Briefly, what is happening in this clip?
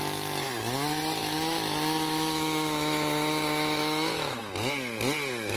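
Stihl MS 661 two-stroke chainsaw at full throttle, ripping lengthwise through a log. Its engine pitch dips briefly and recovers many times as the chain loads up in the cut.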